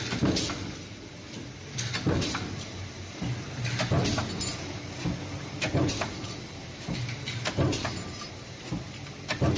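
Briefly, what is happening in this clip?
JH21 C-frame power press running continuously with a progressive die, stamping metal parts from coil strip.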